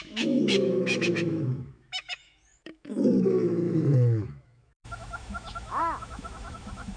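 Two loud, deep animal roars, each about a second and a half long with a falling pitch. About four and a half seconds in it cuts suddenly to a bush ambience of rapid insect chirping, with a single rising-and-falling call about five and a half seconds in.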